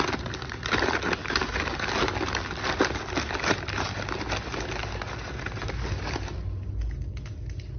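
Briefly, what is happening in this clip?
Glossy paper store flyers used as egg packing being crumpled and pulled apart by hand.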